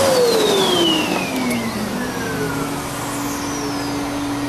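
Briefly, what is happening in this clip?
Canister vacuum cleaner running with a steady whine.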